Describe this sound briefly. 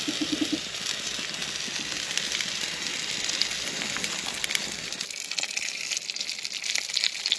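Garlic butter sizzling and crackling as it is spooned over split lobster tails on a hot gas grill, with a few clicks of the utensils on the grate.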